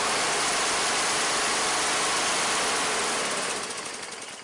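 Honda GCV160 single-cylinder four-stroke lawnmower engine running steadily, then shutting off and winding down over the last second or so.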